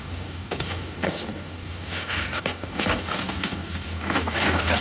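Pages of a paperback picture book being handled and turned: a string of soft rustles and flicks of paper, over a low steady hum.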